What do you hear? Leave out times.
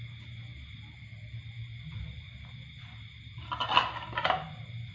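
Steady high chirring of crickets and other night insects over a low hum.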